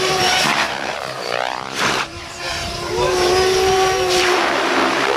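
Mikado Logo 700 electric RC helicopter flying 3D aerobatics. The motor and rotor whine sweeps up and down in pitch through the manoeuvres, with repeated surges of rotor-blade noise.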